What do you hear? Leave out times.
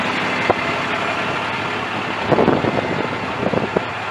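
Paccar PX-6 inline-six diesel of a Peterbilt ramp truck idling steadily.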